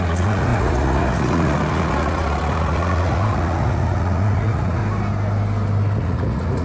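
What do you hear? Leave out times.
Sonalika DI 745 III tractor's diesel engine running under load while it drives a rotavator through dry soil; the engine note dips and recovers several times.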